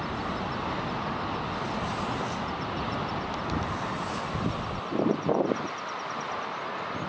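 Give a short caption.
Steady noise of wind and sea at a common guillemot breeding ledge.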